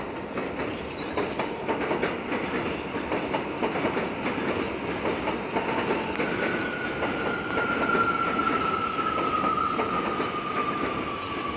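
R179 subway train running in on the elevated track: a steady rumble with quick clatter of wheels over the rail joints. From about halfway through, a motor whine falls slowly in pitch as the train slows.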